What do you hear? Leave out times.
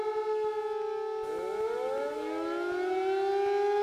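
Siren wailing, with many overlapping rising glides.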